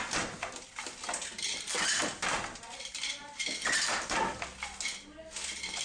Tear das Capuchinas em Campo Bemfeito, Castro dAire, Portugal. Mapa Sonoro do Rio Douro. Working loom in Castro dAire, Portugal. Douro River Sound Map.